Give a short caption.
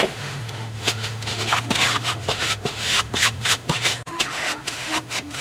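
Wet mud plaster being scooped, spread and smoothed onto a stone stove by a gloved hand and a flat wooden trowel: irregular scrapes, rubs and soft slaps.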